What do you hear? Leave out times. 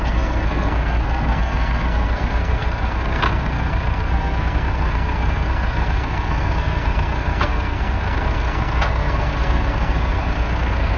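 Massey Ferguson 65 tractor's 3.3-litre four-cylinder diesel engine running steadily.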